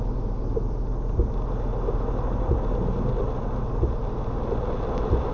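Inside a Mitsubishi Mirage in heavy rain: a steady low hum from the car's engine, with irregular taps of rain hitting the windshield and roof.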